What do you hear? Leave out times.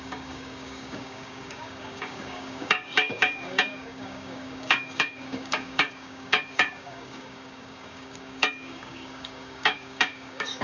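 A metal spatula chopping and scraping chicken on a flat iron griddle: sharp, ringing metallic clanks in quick runs with short pauses, over a steady low hum.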